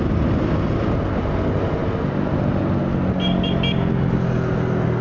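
Yamaha XT 600 single-cylinder motorcycle engine running steadily under way, with road and wind noise on a helmet-mounted camera. About three and a half seconds in, a horn gives three quick high beeps.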